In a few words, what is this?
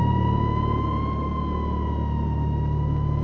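siren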